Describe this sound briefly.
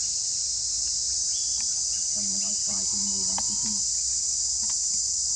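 Steady, high-pitched drone of an insect chorus, unbroken throughout, with a few faint brief sounds beneath it.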